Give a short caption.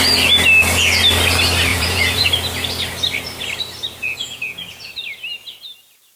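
Many birds chirping and singing over a low steady hum.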